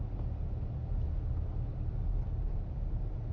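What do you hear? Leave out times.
Cabin noise inside a Waymo Chrysler Pacifica minivan moving slowly.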